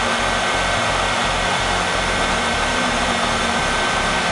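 Hot air rework station blowing a steady stream of hot air, a fan-driven hiss with a faint steady whine, while it reflows solder paste on a circuit board.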